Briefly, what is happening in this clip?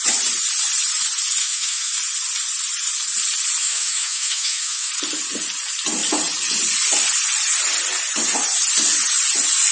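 Raw chicken pieces sizzling as they fry in onion-tomato masala in a metal wok.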